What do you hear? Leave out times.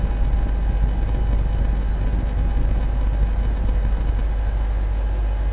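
Steady low rumble and hiss with a few faint steady hum tones and no distinct events: the ambient sound of the live launch-pad feed while the Falcon 9 waits on the pad.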